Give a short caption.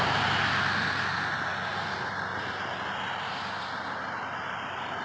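Road traffic on a multi-lane avenue: a car or pickup passes close in the near lane.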